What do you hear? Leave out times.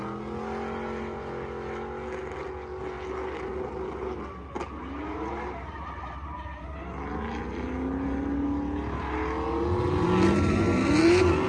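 A vehicle engine revving hard and easing off in waves, its pitch rising and falling.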